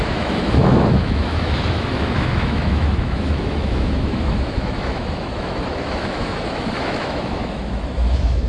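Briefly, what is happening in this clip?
Airflow buffeting the camera's microphone during paraglider flight.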